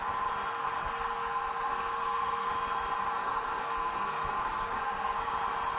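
Electric blower running steadily, pushing air through a hose to inflate a wet down jacket: an even rushing of air with a steady motor hum underneath.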